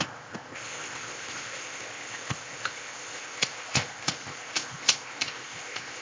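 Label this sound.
tool strikes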